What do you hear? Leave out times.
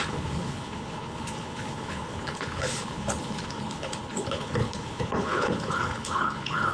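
Small dishes clinking and knocking on a wooden floor as they are set down beside feeding kittens.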